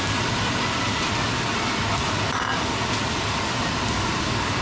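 Chopped garlic sizzling in oil in a wok while a wooden spatula stirs it, with a single short clink about two and a half seconds in.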